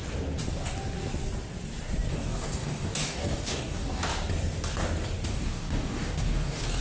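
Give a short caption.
Footsteps climbing stairs in a stairwell: an irregular run of footfalls and scuffs.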